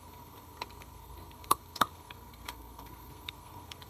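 Rain dripping and tapping on a hard surface: irregular sharp taps over a faint steady hiss, with two louder drops about two seconds in.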